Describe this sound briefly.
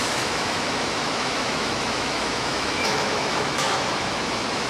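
Loud, steady machinery noise in a marmalade factory's boiling room, where fruit pulp is loaded into stainless steel boiling pans.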